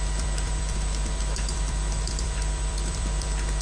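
Computer keyboard typing: scattered quiet key clicks over a steady low hum.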